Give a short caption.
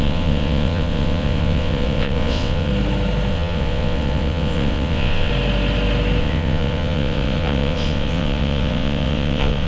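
Kubota KX080-3 excavator's diesel engine running steadily while its hydraulics work the boom, arm and bucket.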